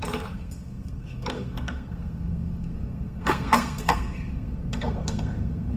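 Sharp clicks and knocks of hand-fitted parts on the metal print-chain mandrel as a spacer is pushed through onto its mounting bolt: one at the start, another a little later, a quick run of three about three and a half seconds in and two more near the end. A steady low hum runs underneath.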